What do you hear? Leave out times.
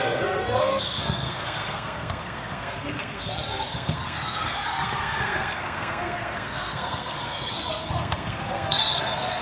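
Indoor volleyball play: sharp slaps of hands and arms on the ball and the ball striking the court, with players' shouted calls, echoing in a large hall over a steady crowd murmur.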